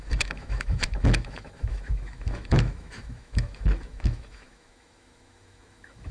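A run of loud, irregular knocks and thumps picked up by a webcam microphone, lasting about five seconds, then only a low steady hum.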